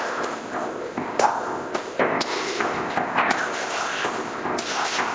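Boxing gloves striking focus mitts in irregular thuds and slaps, some in quick succession, over a steady background noise.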